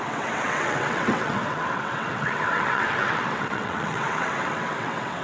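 Steady outdoor background noise of distant road traffic, an even hum without distinct events.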